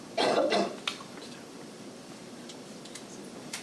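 A person coughing, two quick coughs close together about half a second in, followed by a sharp click and a few faint ticks over quiet room tone.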